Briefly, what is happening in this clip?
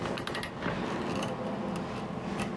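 Breaker bar and socket clicking and knocking on a chain roll's M20 flange nut as it is turned an extra 60 degrees past its 90 ft-lb torque, the final tightening stage.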